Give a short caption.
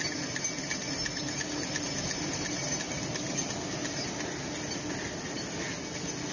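Automatic plastic-cutlery packing machine running: a steady, rapid mechanical clatter over a constant hum.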